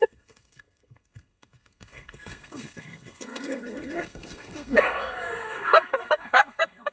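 Small dog whimpering, then yipping in quick, high-pitched yips, about three a second, from about six seconds in.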